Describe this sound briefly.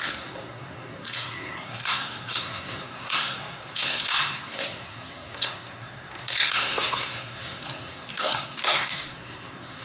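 Hand-held plastic toy clacking in sharp, irregular snaps, sometimes singly and sometimes in quick runs.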